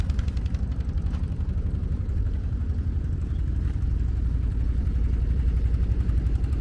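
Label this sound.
outboard motor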